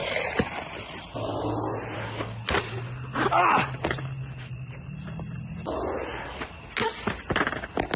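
Skateboard urethane wheels rolling on concrete, with sharp clacks and knocks of the board and shoes against the ramp. A short voice sound comes about three and a half seconds in. Crickets chirp steadily in the background.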